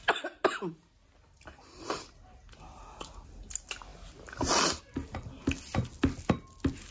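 Close-miked wet chewing and lip smacking of a mouthful of rice and curry: irregular sharp smacks and clicks, coming thick and fast in the last couple of seconds.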